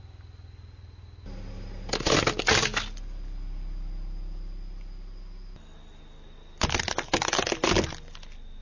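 A car tyre rolling slowly over objects and crushing them, with the car's engine humming underneath. There are two bouts of loud cracking and crunching, each about a second long: the first, about one and a half seconds in, is a white plastic security camera's housing breaking apart, and the second comes near the end.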